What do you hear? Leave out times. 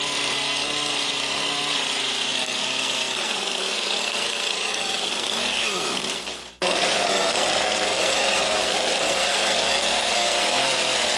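Gasoline chainsaw running at high revs while cutting into a squared log.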